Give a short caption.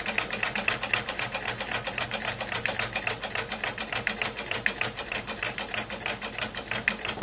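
Small candle-heated Stirling engine running with a fast, even mechanical clatter of ticks that grows steadily quieter.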